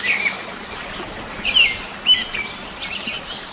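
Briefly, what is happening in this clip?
Birds chirping.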